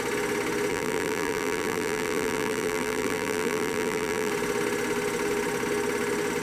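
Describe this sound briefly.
Film projector running: a steady, unchanging mechanical hum with one constant tone and a hiss above it.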